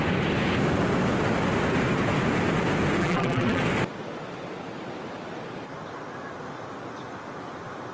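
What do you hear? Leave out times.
Ocean surf: breaking waves and rushing whitewater.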